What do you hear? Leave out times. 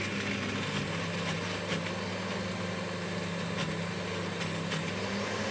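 Electric blender motor running at speed while blending chickpeas into hummus, a steady whirring hum.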